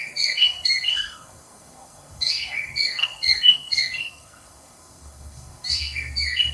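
Male cockatiel whistling three short runs of quick chirpy notes with pauses between them, his call to the hen to come into the nest box.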